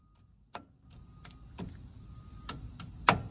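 A mallet tapping on the front wheel hub of a Kawasaki Mule, about nine sharp taps that come closer together and louder from about two and a half seconds in.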